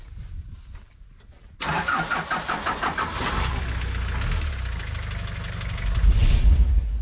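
Old Dodge pickup truck's engine being started: a couple of seconds of cranking, then it catches suddenly about one and a half seconds in and runs with a fast, even beat, growing louder near the end.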